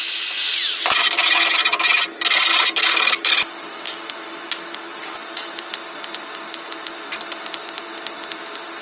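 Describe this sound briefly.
Angle grinder with a thin cutting disc cutting through sheet metal, loud and high-pitched.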